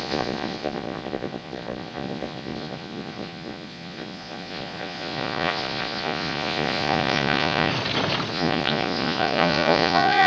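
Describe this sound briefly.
Many horses' hooves and a moving wagon train making a dense, continuous clatter.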